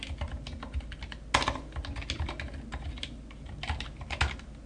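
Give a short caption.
Typing on a GK64 mechanical keyboard with stock Cherry MX Silent Red linear switches (rubber-dampened), foam in the case and under the plate, and PBT XDA keycaps: a quiet, muted stream of keystrokes with a few louder key strikes.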